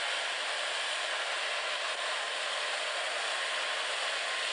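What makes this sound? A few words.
helicopter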